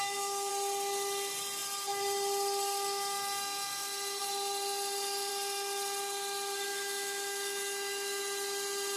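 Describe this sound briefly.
CNC router spindle running with a steady high whine as its V-bit carves a pattern into a wooden door panel.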